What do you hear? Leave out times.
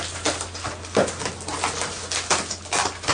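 Box cutter slitting the packing tape on a cardboard box, with the cardboard flaps scraping as they are pulled open: a run of short, irregular scratchy strokes over a steady low hum.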